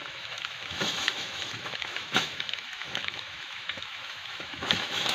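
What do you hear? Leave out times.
Dry leaf litter rustling and crackling, with a few sharp snaps, as a Komodo dragon and the goat it has caught shift about in the leaves.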